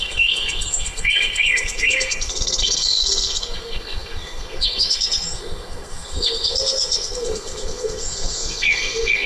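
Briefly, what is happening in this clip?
Birds chirping: many short, high chirps and trills in quick runs throughout, with a lower wavering sound repeating underneath for most of the time.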